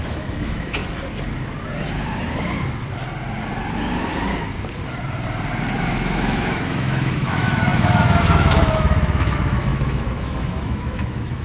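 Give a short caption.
Street traffic with motor vehicles passing.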